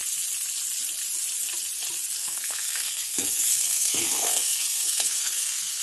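Chopped onions sizzling in hot oil in a kadhai, stirred with a steel ladle. The sizzle swells for about a second halfway through.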